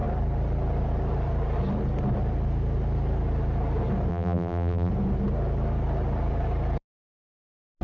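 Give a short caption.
Drain-cleaning machine running steadily while its line is fed down a clogged drain pipe: a continuous, loud, even motor sound that does not change.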